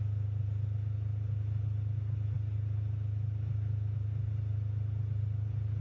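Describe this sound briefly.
Three Ferrari engines in turn.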